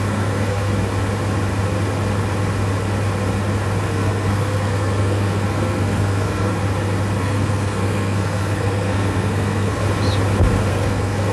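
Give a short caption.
Steady low mechanical hum.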